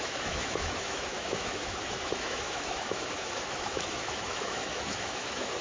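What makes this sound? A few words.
knife chopping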